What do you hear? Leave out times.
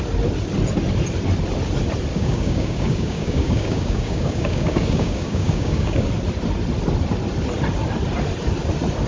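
Puffing Billy narrow-gauge train carriage running along the track, heard from on board: a steady rolling rumble of wheels on rail with faint scattered ticks.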